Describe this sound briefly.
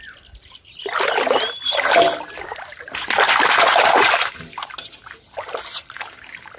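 Shallow pond water splashing and sloshing in several irregular bursts as a person wades and works their hands through floating weed.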